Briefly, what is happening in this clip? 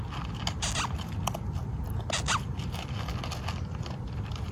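A puppy eating dry kibble from a plastic bowl.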